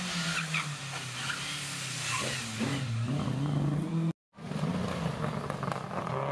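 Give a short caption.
Rally cars accelerating hard past the stage in six short segments, each broken off abruptly. Each engine climbs in pitch and drops back at every gear change.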